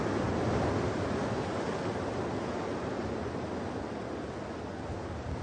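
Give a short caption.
Ocean surf: a continuous rush of waves washing onto a beach. The swell rises and falls.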